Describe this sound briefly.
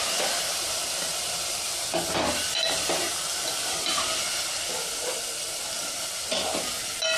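Ridge gourd and lentils sizzling in hot oil in an aluminium pot, with a ladle stirring and knocking against the pot's sides in a series of sharp clinks.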